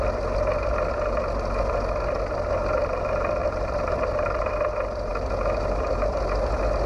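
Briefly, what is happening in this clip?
Siemens-Halske Sh 14A seven-cylinder radial engine of a VL Viima II biplane running steadily at low power while the plane taxis on grass.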